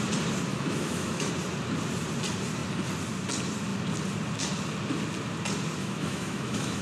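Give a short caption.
Steady low rumbling noise heard while walking through a concrete pedestrian tunnel, with a few sharp clicks at irregular intervals.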